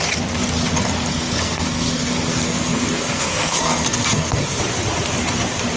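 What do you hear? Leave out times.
Steady outdoor hiss with scattered light clicks and knocks of thin wooden poles being handled and lashed together with vine.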